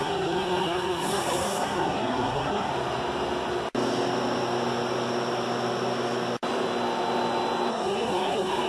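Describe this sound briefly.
Tsugami BS20BII CNC Swiss-type lathe running, a steady machine hum and whine with several held tones over a broad hiss.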